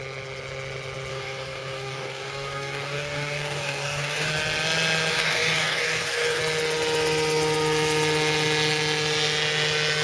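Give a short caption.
Radio-controlled model autogyro flying past, its motor and propeller giving a steady droning tone. The pitch drifts up and down a little as the model circles.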